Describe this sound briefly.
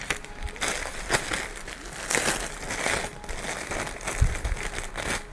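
Clear plastic packaging bag holding folded clothes crinkling and rustling as it is handled.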